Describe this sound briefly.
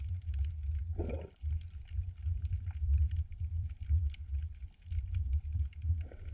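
Muffled underwater sound from a camera in a waterproof housing: a steady low rumble of water moving around it, scattered faint clicks and crackles, and a few short whooshes as the water shifts.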